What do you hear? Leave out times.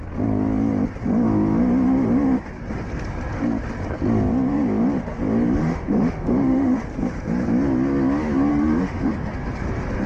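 Husqvarna enduro motorcycle engine being ridden hard. Its pitch rises and drops back again and again as the throttle opens and closes.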